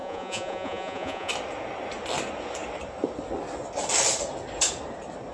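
A few light, sharp clicks and a short rustle over a steady room hum, from a plastic tamper seal being fastened on a stainless steel case cart's door latch and items being handled.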